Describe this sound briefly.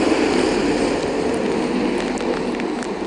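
Snowplow passing by.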